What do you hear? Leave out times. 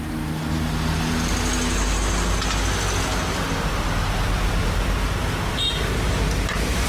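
Serving utensils clinking against a glass jar, metal pots and a ceramic bowl as dessert is spooned out: a handful of sharp, scattered clinks over a steady low rumble of traffic.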